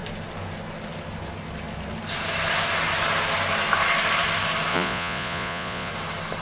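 Spice paste sizzling in hot oil in a metal wok while a steel spatula stirs and scrapes it. The sizzle grows louder about two seconds in, then slowly eases off.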